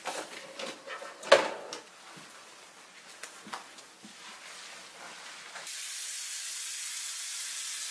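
Gloved hands rubbing and squishing a lathered toner through wet hair in a salon shampoo bowl, with one louder squelch near one and a half seconds in. About five and a half seconds in, the sink's spray nozzle comes on and runs with a steady hiss as the hair is rinsed.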